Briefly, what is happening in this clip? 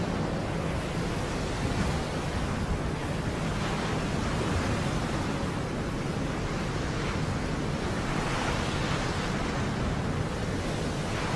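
Ocean surf.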